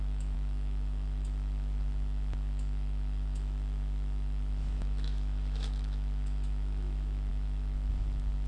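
Steady electrical mains hum, a low buzz with its overtones, with a few faint clicks scattered over it.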